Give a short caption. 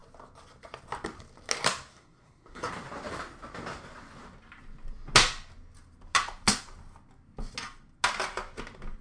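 Wrapping being torn and crinkled as a sealed box of Upper Deck The Cup hockey cards is opened, mixed with frequent sharp clicks and taps from handling the box and its contents.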